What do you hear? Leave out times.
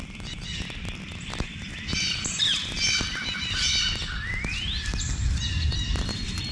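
Songbirds calling: repeated rising whistled sweeps and bursts of chirping. Under them, footsteps crunch through dry grass and leaves, over a low rumble on the microphone.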